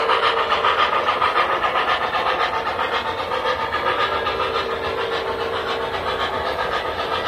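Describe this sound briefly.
O gauge model train running past: the double-headed steam locomotives' sound systems chuffing in a steady pulse with steam hiss, and the cars' wheels clattering along the track, over a steady hum.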